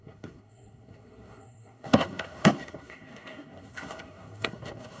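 Irregular knocks and clunks of hands and tools working old boat seats loose, the two loudest about two and three seconds in, with lighter knocks near the end.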